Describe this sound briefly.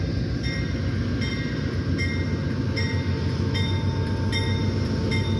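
Amtrak passenger train passing close by.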